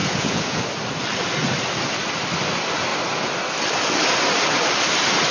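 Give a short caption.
Small ocean waves breaking and washing up a sandy shore.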